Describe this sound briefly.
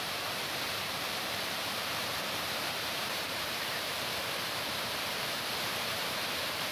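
Kuang Si Falls' cascade: water rushing steadily over the rocks in an unbroken roar of white noise.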